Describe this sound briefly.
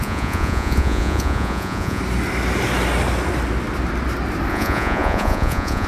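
Road traffic.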